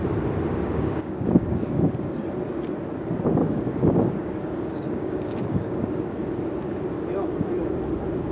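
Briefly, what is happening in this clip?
Steady low hum of a ship heard from its open deck, with indistinct voices of people talking in the background.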